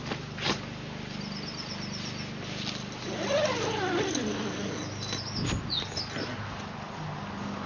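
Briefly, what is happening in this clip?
Birds chirping, with a quick high trill and later a few sharp chirps, over a steady low hum.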